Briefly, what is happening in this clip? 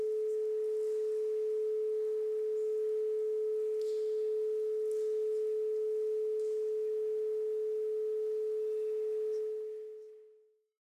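A single steady, pure mid-pitched tone, held at an even level with no decay.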